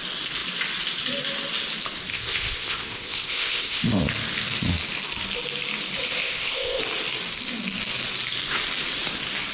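Steady hiss of water spraying from a hose, with a dog whimpering briefly about three and a half seconds in and whining faintly a couple more times shortly after.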